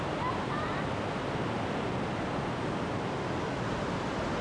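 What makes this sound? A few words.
ambient noise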